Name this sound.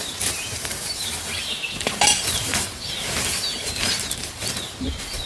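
hoe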